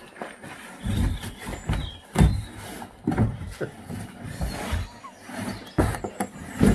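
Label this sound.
cardboard box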